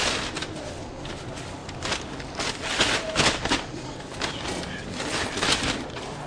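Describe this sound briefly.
Handling clatter at a hot dog cart: irregular knocks and clacks with stretches of paper-like rustling as an order is put together.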